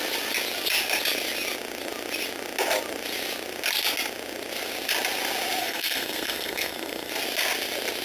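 Lego Technic walking robot clattering across a wooden floor: its plastic legs and feet tap and click irregularly, a few clicks a second, the loudest cluster about four seconds in.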